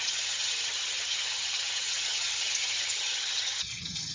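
Oil sizzling steadily in a nonstick frying pan as chopped onion, tomato and green chillies fry. Near the end the sizzle cuts abruptly to a quieter crackle over a low hum.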